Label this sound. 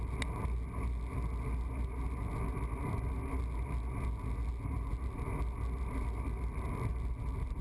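wind noise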